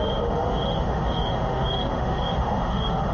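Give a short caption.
Crickets chirping.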